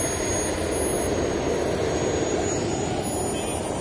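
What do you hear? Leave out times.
SW190 model jet turbine of a 2.6 m RC L-39 running at taxi power: a steady jet rush with a whine that slowly climbs in pitch and a thin high whistle that wavers up and down.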